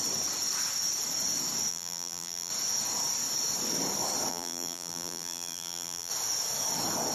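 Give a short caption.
A steady, high-pitched chorus of insects calling from the trees.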